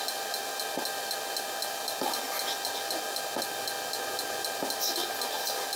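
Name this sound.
embroidery needle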